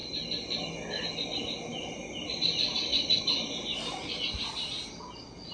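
Night-time jungle chorus of insects such as crickets: a dense, high chirring made of many quick repeated chirps. It cuts in suddenly at the start and swells louder through the middle.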